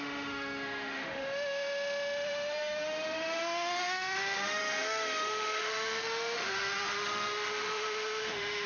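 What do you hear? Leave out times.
Onboard sound of a road-racing superbike's engine at race pace over rushing wind.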